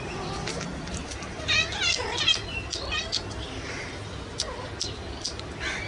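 Kitten mewing in a quick run of high calls about two seconds in, followed by several sharp clicks.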